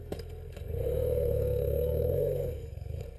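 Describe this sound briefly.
Motorcycle engine idling steadily.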